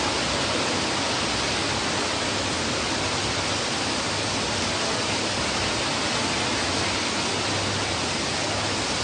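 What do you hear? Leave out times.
Heavy rain falling steadily on foliage and roofs, with runoff pouring off a roof edge.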